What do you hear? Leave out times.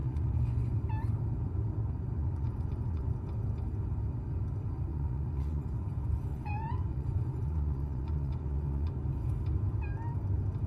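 Steady low rumble of wind and handling noise on a camera microphone swinging from a walker's wrist.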